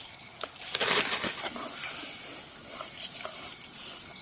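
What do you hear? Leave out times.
Scattered clicks and knocks.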